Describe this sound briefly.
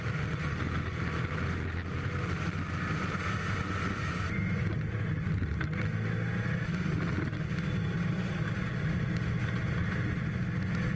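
Westfield's 5-litre V8 engine heard onboard at speed, its note rising and falling as it is driven hard and shifts gear, with wind and road noise.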